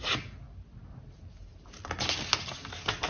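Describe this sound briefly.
A sheet of white paper rustling and crinkling as it is handled and folded by hand, in brief scattered rustles.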